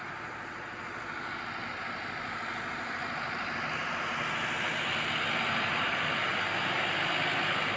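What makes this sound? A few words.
train engine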